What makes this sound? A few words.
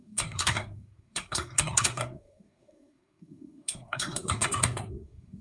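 keyboard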